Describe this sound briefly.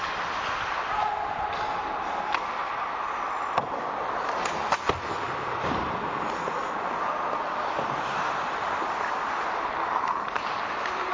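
Ice hockey play: a steady hiss of skating on ice, with scattered sharp clacks of sticks and puck and a few brief distant shouts from players.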